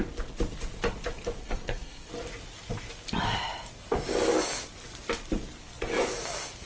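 A wooden spatula and a spoon stir and scrape fried rice on a hot grill pan, with many short clacks and scrapes of the utensils on the pan. The rice sizzles in bursts about three, four and six seconds in.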